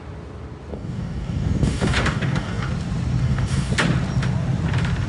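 Heavy engine running with a low rumble that grows louder about one and a half seconds in, with sharp hissing bursts twice.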